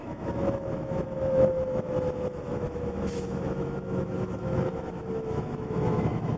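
Interior of a 1998 New Flyer D30LF diesel transit bus under way: engine and drivetrain running with body rattle, and a whine that slowly falls in pitch. A brief hiss about three seconds in.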